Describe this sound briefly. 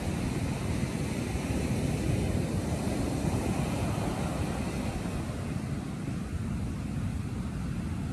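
Heavy ocean surf breaking and washing up the beach: a loud, continuous rush that swells and eases with each set of waves.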